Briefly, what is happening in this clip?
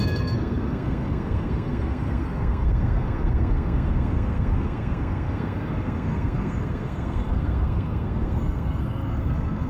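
Tram running on street track.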